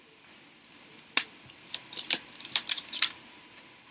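Large oracle cards being handled on a table: a few sharp clicks and taps of stiff card stock against the deck, with soft sliding between them.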